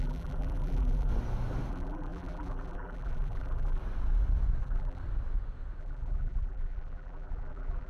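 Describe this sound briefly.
Road traffic noise: a loud, uneven low rumble of engines and tyres.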